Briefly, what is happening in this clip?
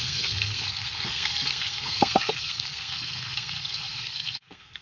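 Chopped shallots, garlic and chilies hitting hot oil in a wok and sizzling hard, the sizzle starting suddenly as they go in. A spatula stirs and scrapes the pan now and then.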